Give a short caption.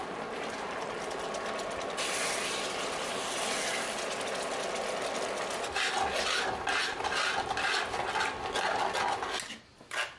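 Lid and utensils knocking and clinking against an enamelled cast-iron Dutch oven as braised ribs are lifted out, over a steady hum and the sauce simmering.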